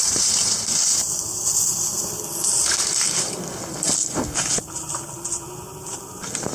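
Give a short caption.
Weeds and dry leaf litter crackling and rustling in irregular bursts as weeds are pulled from mulched ground and pressed down into a plastic five-gallon bucket.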